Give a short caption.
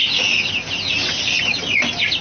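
A flock of young fowl chicks cheeping continuously, many short high-pitched peeps overlapping one another without a break.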